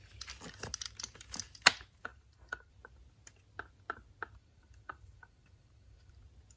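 A 50 lb adjustable dumbbell is lifted off the carpet by a rifle sling, and its plates, handle and the sling's clips clatter. A dense run of clicks comes first, the loudest near two seconds in, then scattered ringing clinks follow as it swings.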